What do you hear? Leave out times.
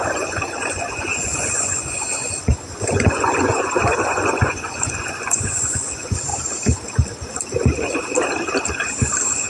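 Scuba divers breathing through regulators underwater, the audio sped up to double speed: short high hisses alternate with longer bubbling rushes, about three breath cycles, with scattered sharp clicks.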